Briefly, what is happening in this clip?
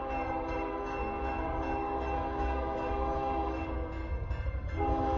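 Level-crossing warning bell starts ringing rapidly and keeps ringing. The approaching freight's lead diesel locomotive (CP 8822) sounds the grade-crossing horn signal.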